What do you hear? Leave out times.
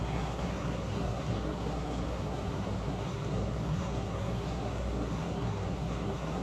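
Steady machine hum with a constant low drone under an even rushing noise, unchanging throughout.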